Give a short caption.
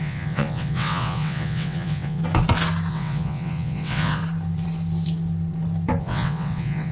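Wooden spoon stirring risotto in an enamelled pan: brief swishes of the spoon through the rice and scattered knocks of the spoon against the pan.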